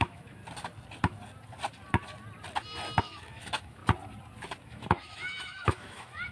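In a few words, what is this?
basketball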